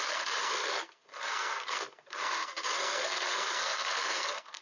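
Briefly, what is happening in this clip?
Hand-cranked drum carder turning, its toothed carding drums whirring and rasping as wool fibre is fed through.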